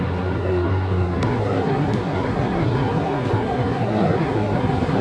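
Steady road noise heard inside a moving car at highway speed: tyre and engine noise, with a low hum that drops away about a second in.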